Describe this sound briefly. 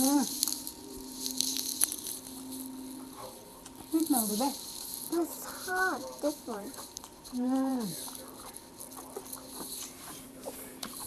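Close-miked eating sounds: chewing and mouth noises come in repeated short bursts. Between them are several brief wordless voice sounds that glide up and down in pitch, over a faint steady hum.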